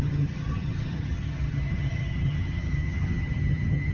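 Train running through the station: a steady low rumble, with a thin high whine coming in about halfway through.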